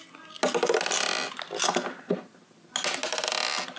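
Small candies rattling against a hollow plastic toy as it is filled, in two quick clattering bursts: one about half a second in and another near the end.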